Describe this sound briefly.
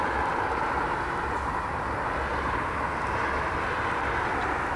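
Steady vehicle road noise: a constant rush of tyres and engine over a low rumble, holding level throughout.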